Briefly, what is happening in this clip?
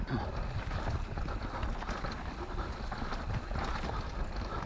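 Intense Tazer MX electric mountain bike riding down rough forest singletrack: the tyres roll and rattle over dirt, roots and rocks with constant clattering. Wind noise on the microphone runs through it.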